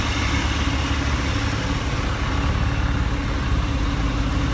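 Porsche 996 flat-six engines idling steadily with their rear engine lids open.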